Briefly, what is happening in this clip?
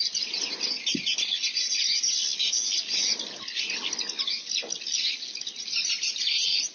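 Steady, dense high-pitched chirping of birds and insects, with a few brief soft knocks and rustles.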